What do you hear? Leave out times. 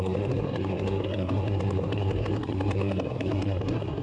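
Two-stroke chainsaw cutting into a large oak limb, running under load.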